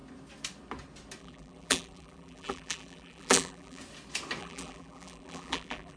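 Hinged lid of an electric contact grill and griddle clicking and clacking as it is swung back and opened out flat: about ten sharp clicks and knocks, the loudest about three and a half seconds in.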